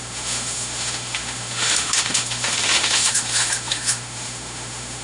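A folded sheet of paper rustling and crinkling as it is opened and handled, a run of short crackles from about one and a half to three and a half seconds in, over a steady low hum.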